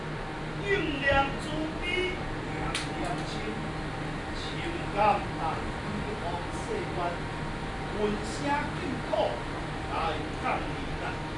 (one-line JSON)
{"title": "大稻埕霞海城隍廟, Taipei City - conduct a religious rite", "date": "2017-04-10 16:48:00", "description": "conduct a religious rite, Traffic sound, In the temple", "latitude": "25.06", "longitude": "121.51", "altitude": "12", "timezone": "Asia/Taipei"}